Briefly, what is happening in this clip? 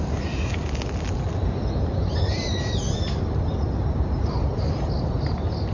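Woodland ambience.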